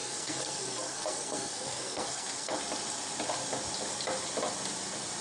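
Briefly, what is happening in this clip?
Chopped cashews, almonds and raisins frying in ghee in a pan, a steady soft sizzle, while a wooden spatula stirs them and knocks against the pan in short, irregular clicks.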